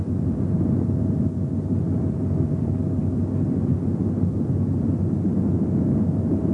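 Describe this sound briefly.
Steady low drone of a railway ferry's engines and exhaust funnels, mixed with wind on the microphone.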